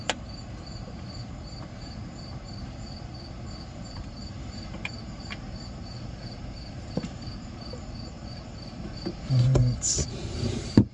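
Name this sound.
insect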